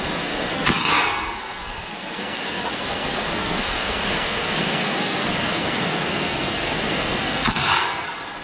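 Two shots from a Smith & Wesson Governor revolver, about seven seconds apart, each with a short ringing echo after the crack.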